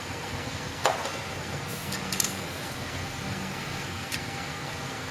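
Steady room hum and hiss, with a sharp click about half a second in and a few faint clicks and rustles from hands handling small plastic fill-valve parts and a paper measuring card.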